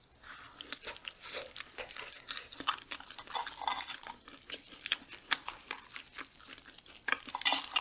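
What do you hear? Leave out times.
Close-miked gloved hands tearing a grilled frog apart, with sparse faint crackles.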